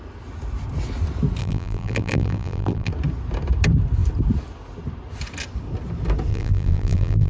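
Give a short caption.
Irregular metallic clinks, clicks and knocks of hand tools and bolt hardware as the main positive cable is fastened to the battery bank's terminal, over a low steady rumble.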